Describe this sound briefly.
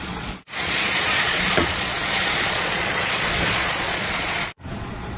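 Food sizzling in hot oil in a steel kadai, a steady hiss.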